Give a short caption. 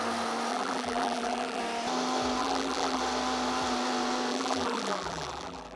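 Electric mixer grinder running with a steady motor whine as it grinds fried curry leaves, whole spices and cold water into a fine paste.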